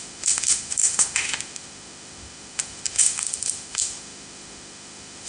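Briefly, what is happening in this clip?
Hard plastic cube-shaped slime containers being handled: irregular sharp clicks and taps, some in quick clusters, as a snap-on lid is pried open and the containers are knocked and set down.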